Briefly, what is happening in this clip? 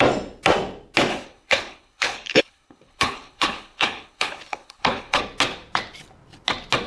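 Japanese hammer (genno) striking the handle of a striking chisel (tatakinomi) driven into hinoki cypress to chop out a mortise.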